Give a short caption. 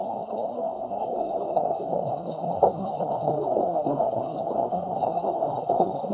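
Muffled underwater ambience picked up by a submerged camera: a steady low rush of water that swells and eases slightly.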